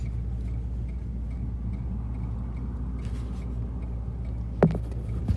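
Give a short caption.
A steady low hum with faint regular ticking.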